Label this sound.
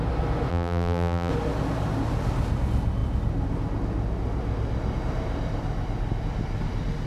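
freight train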